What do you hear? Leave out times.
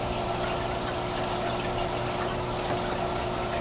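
Steady bubbling and trickling of the aquarium's filter and aeration in a 55-gallon fish tank, under a low steady hum.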